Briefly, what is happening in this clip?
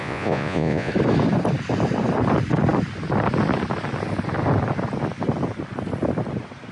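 Wind buffeting an outdoor microphone in uneven gusts.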